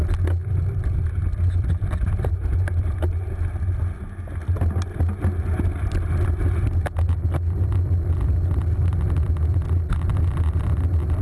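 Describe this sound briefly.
Wind buffeting and low rumble on a handlebar-mounted camera as a cyclocross bike is ridden over dirt and gravel, with occasional knocks and rattles from bumps.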